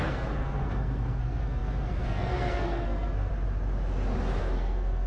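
Humvee's diesel V8 engine and drivetrain droning inside the cab as the truck slows in traffic, a steady, loud low rumble.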